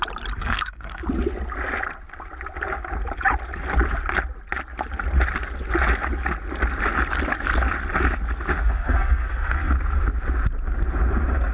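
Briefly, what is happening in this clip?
Seawater splashing and rushing over a surfboard-mounted GoPro as the surfer paddles into a wave and rides it, with a steady low rumble of water and wind on the camera housing.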